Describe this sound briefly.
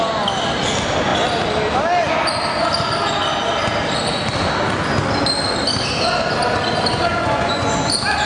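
Indoor basketball game on a hardwood court: the ball bouncing and players' voices calling out, echoing in the large gym.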